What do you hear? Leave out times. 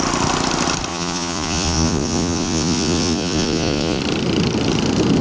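A large radio-controlled Spitfire model's engine and propeller during a pass.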